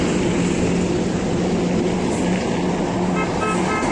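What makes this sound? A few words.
bus horn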